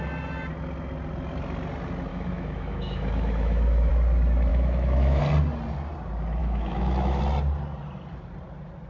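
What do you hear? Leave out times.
Heavy diesel tri-axle dump truck driving past close by, its engine note rising in several pulls as it accelerates.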